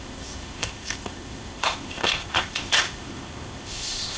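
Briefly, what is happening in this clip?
Shards of a broken dried-clay bowl clicking and tapping as they are picked up and handled.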